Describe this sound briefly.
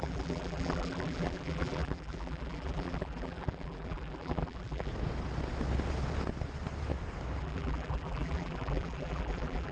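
Honda Varadero motorcycle ridden along a gravel road, heard from the bike: wind rushing over the microphone over the V-twin engine and the tyres on gravel. Steady, with a few brief dips in level.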